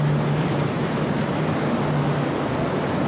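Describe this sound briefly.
Surf and rough water rushing.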